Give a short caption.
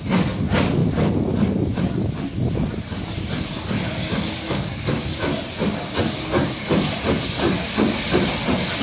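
Steam locomotive pulling away.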